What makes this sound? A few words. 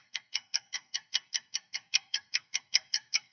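clock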